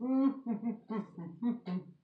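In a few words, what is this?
humming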